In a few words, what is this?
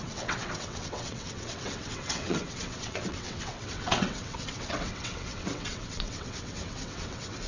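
spice shaker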